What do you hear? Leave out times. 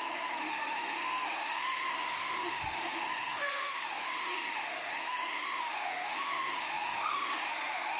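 Small FPV quadcopter's motors and propellers buzzing in flight, the whine's pitch rising and falling constantly with throttle. The quad is flying on broken propellers.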